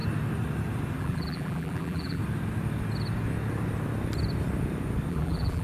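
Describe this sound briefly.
Low, steady drone of a Cessna 182's piston engine at reduced power on short final.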